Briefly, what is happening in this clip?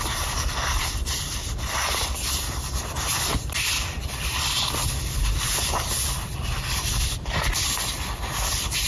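Paper sticker sheets rustling and sliding against one another as a stack of them is shuffled and fanned by hand.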